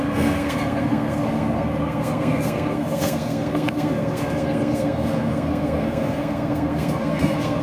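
Inside a NefAZ 5299 city bus under way: the Cummins ISBe six-cylinder diesel drones steadily over road noise, with a couple of light rattles about three and a half seconds in.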